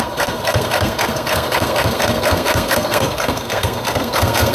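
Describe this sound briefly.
Domestic electric sewing machine stitching steadily, its needle making a rapid, even ticking as it runs a top stitch along the fabric edge.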